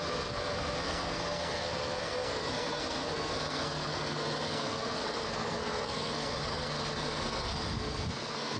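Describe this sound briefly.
Mack ASET E7 turbocharged inline-six diesel in a truck tractor, idling steadily.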